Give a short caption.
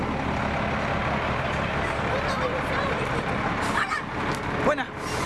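Bus engine idling steadily under the chatter of a group of girls.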